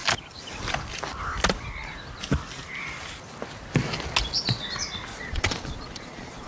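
Irregular sharp knocks of coconuts being picked up and tossed together, about eight in all, with faint bird chirps in the middle.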